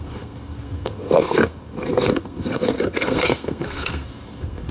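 Camera handling noise as the camera is picked up and moved: a run of clicks, rubs and knocks between about one and four seconds in, with the sharpest knocks near the start of the run and about three and a half seconds in.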